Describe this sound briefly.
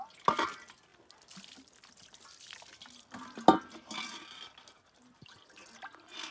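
Water poured from a plastic jug into a large aluminium pot, sloshed and tipped out onto concrete, with splashing and drips. A few sharp knocks of the metal pot.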